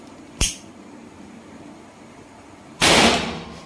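Homemade lighter gun firing its charge of crushed match-head powder: a sharp click, then about two and a half seconds later a loud bang whose noise fades over about a second.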